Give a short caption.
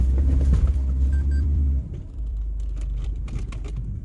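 Off-road vehicle's engine revving up and down over and over under load.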